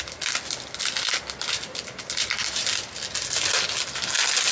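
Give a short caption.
Clear plastic packaging bag crinkling and rustling as it is handled and folded, in uneven crackles.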